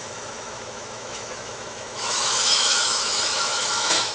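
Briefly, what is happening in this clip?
Steam hissing from GWR 6400-class pannier tank locomotive 6430 as the train pulls out, in two long bursts.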